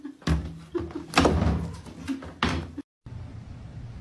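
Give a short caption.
Bangs and thumps of a cat jumping into a top-loading washing machine, knocking against the metal body, open lid and drum.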